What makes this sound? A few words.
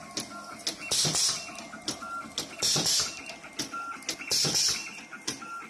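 cable stripping machine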